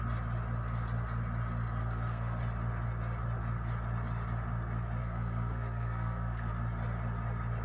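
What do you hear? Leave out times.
Steady low machine hum with a few fixed tones above it.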